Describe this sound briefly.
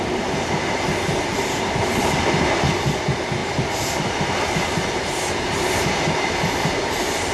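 A diesel HST with Class 43 power cars passing at speed.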